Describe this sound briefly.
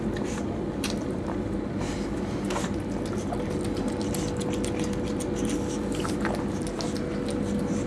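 Pug licking and chewing peanut butter out of a rubber Kong toy: soft wet smacking and scattered clicks.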